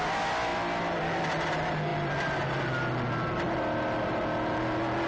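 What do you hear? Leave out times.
Nissan GT-R GT1 race car's V8 engine at racing speed, heard from inside the cockpit.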